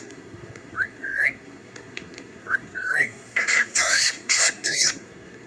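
Pet parrot calling: two short rising whistles, then a run of loud harsh squawks that bend up and down in pitch.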